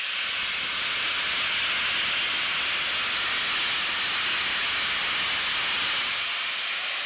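Steam locomotive 60163 Tornado, a three-cylinder Peppercorn A1 Pacific, blowing steam from its open cylinder drain cocks: a loud, steady hiss with no chuffing, cut off suddenly near the end as the cocks are closed.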